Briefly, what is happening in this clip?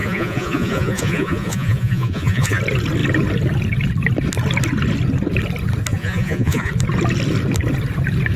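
Steady, muffled rushing of water, as picked up by a camera held underwater, with many small clicks and crackles scattered through it.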